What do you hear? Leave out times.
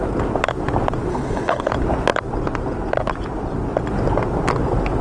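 Car moving slowly over a snowy, muddy dirt track, heard from inside the cabin.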